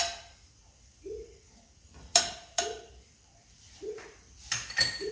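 A metal stirring utensil clinking against the side of a stainless steel pot while garlic is stirred in oil: about five sharp clinks with a brief metallic ring. A fainter low sound repeats about once a second underneath.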